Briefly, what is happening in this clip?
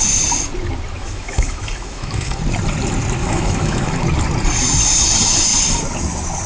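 Scuba diver breathing underwater through an open-circuit regulator.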